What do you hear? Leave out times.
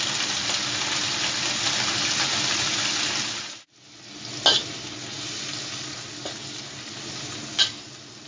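Indian lettuce and fried dace sizzling in a hot wok as they are stir-fried, with a metal spatula clinking against the wok a few times.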